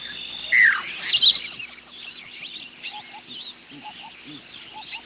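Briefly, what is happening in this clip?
Frogs croaking in short, repeated calls over a steady, high-pitched pulsing chorus.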